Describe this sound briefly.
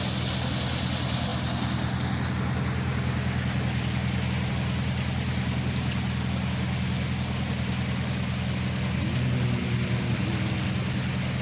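Narrowboat engine idling in a filling canal lock, over the rush of water pouring through the open gate paddles.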